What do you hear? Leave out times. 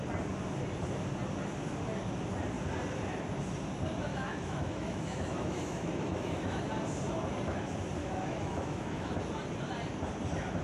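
Steady running noise of an R142 subway train heard from inside the car between stations: a loud, even rumble of wheels on rail, with a little clickety-clack.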